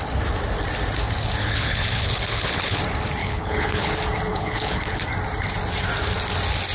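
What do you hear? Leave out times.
Dry fallen leaves crunching and rustling in a few irregular bursts, as of footsteps through leaf litter.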